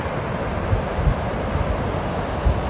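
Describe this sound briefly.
River water rushing steadily over a weir, running high and fast after recent rain.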